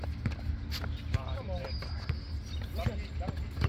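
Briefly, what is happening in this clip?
A basketball bouncing on an outdoor concrete court during a pickup game, with sharp, irregular thuds throughout. Players' voices call out in the background.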